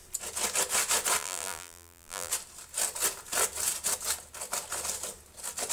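A small tomato rubbed quickly back and forth on a plastic hand grater, a fast run of scraping strokes that breaks off briefly a few times.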